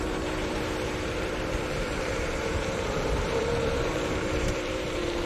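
Electric scooter riding along a road: steady wind rush on the microphone and rumble of the wheels on the road, with a few faint held tones underneath.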